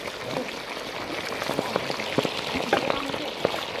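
Food frying in hot oil: a steady sizzle with scattered crackles, and a sharp knock or clatter near the end.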